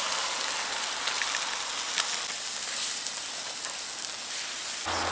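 Chicken pieces sizzling in a small frying pan over a canister gas stove while they are stirred with a spatula, with faint scattered crackles. A low steady hum comes in near the end.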